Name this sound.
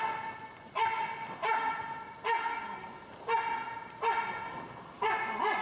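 dog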